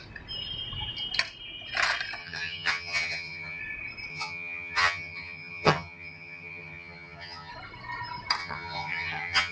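Clinks and knocks of plastic cups, ice and a chest-freezer lid, with one sharp knock about five and a half seconds in, over a faint steady high-pitched whine.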